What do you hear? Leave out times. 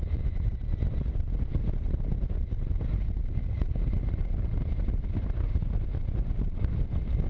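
Motorcycle on the move: wind rushing over the microphone with the engine running underneath, steady and loud, with a faint high whine that drifts slowly in pitch.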